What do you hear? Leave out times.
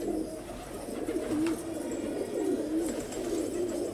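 A flock of domestic fancy pigeons cooing continuously, many low, burbling calls overlapping into one steady chorus.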